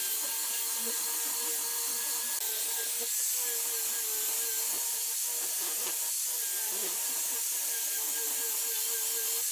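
Angle grinder with a sanding disc running steadily, its motor whine held at one pitch over the hiss of the disc sanding a pine board. The pitch wavers briefly about midway.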